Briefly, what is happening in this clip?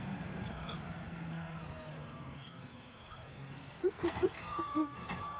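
Garbage truck running close by: its engine is steady.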